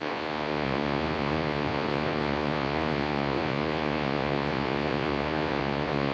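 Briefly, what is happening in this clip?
Steady rush of a shallow, rocky stream running over stones.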